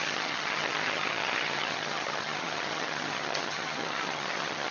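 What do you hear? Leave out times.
Steady downpour of rain splashing on puddled ground, an even rushing hiss that never lets up.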